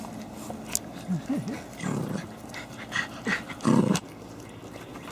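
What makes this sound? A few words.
dog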